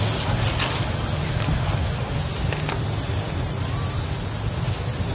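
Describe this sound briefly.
Steady, high-pitched insect chorus shrilling without a break, over a low rumble, with a few faint clicks scattered through it.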